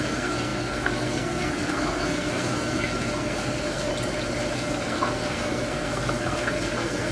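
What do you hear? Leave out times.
Marine aquarium's water circulation: a steady trickle and splash of moving water with small drips, over a low steady hum.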